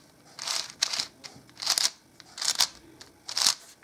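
Layers of a plastic 5x5 puzzle cube being turned by hand: about five quick, separate turns, each a short plastic scrape and click, as a set move sequence is carried out.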